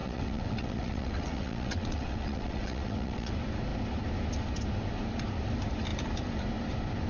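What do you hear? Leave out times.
Steady low hum inside a car's cabin from the running vehicle and its climate fan, with faint scattered crunches and clicks of salad being chewed and a plastic fork working in a plastic container.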